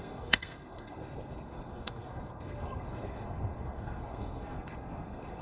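A softball bat strikes the ball once with a single sharp crack about half a second in. A fainter knock follows about two seconds in.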